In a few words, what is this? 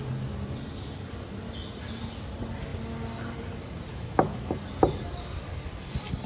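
outdoor ambience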